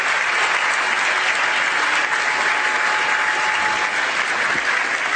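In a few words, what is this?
applause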